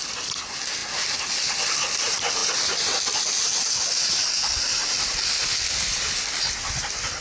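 Pointer dogs panting, over a steady hiss of rustling tall dry grass.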